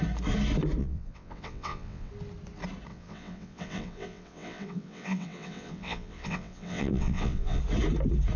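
A thick leather-gloved hand scraping and rummaging through ash and charcoal in a wood stove's firebox to free a fired clay crucible: scraping, rubbing and small clicks of shifting embers, growing louder and denser about six and a half seconds in.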